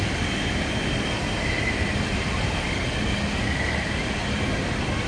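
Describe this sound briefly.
Steady outdoor roar of street traffic mixed with the rush of an artificial waterfall, with no single sound standing out.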